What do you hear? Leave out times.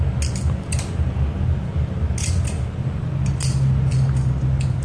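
Trainer balisong (butterfly knife) being flipped, its handles and blade clacking together in irregular sharp metal clicks, some in quick pairs.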